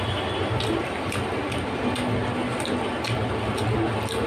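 Mouth clicks and wet smacks of chewing, a sharp click every half second or so at an uneven pace, over a steady low hum.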